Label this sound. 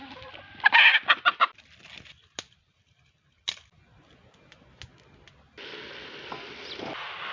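chicken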